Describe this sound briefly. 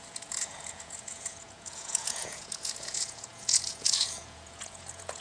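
A pug biting and chewing watermelon.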